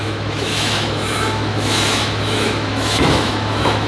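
Steady low hum under a noisy room haze, with a single short knock about three seconds in.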